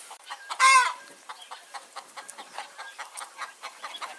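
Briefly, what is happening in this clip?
Chickens clucking, a steady run of quick clucks broken by three short, loud calls.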